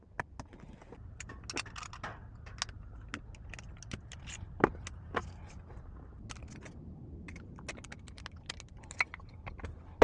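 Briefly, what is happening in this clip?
Small metal lock parts clicking and clinking as a Kwikset doorknob is rekeyed by hand: the cylinder, pins and tools tapping against each other and the bench in irregular sharp clicks.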